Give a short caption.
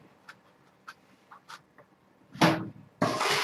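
Kittens moving about a play room: scattered short knocks and rustles.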